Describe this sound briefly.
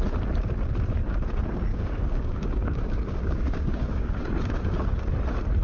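Wind buffeting the microphone of a handlebar-mounted camera on a mountain bike being ridden over a loose, stony trail, mixed with tyres crunching on gravel and the bike rattling.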